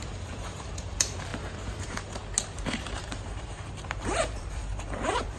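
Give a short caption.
Zipper on a Helikon-Tex Raider backpack being pulled along in several short strokes as its compartments are opened, with two sharp clicks in between.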